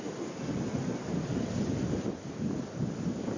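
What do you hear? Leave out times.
Wind buffeting the microphone: a loud, uneven rumble that swells and dips.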